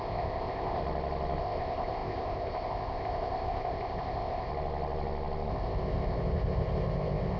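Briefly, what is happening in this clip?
John Deere 6620 tractor's six-cylinder diesel engine running steadily under way, heard from inside the cab.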